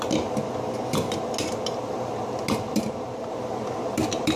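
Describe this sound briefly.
A metal kitchen utensil knocking against ice frozen in a metal pitcher, trying to break it loose.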